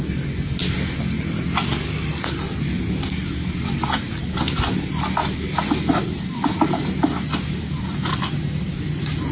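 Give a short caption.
Irregular sharp clicks and knocks over a steady low hum, from a long oil palm harvesting pole being worked up among the fronds.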